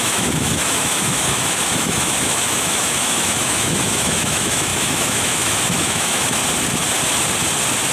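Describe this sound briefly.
Waterfall pouring down a rock face: a steady rush of falling water, with gusts of wind buffeting the microphone.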